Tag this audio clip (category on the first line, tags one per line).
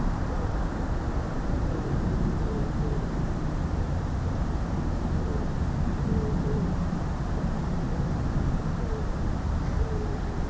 Soundscapes > Nature
alice-holt-forest
artistic-intervention
Dendrophone
nature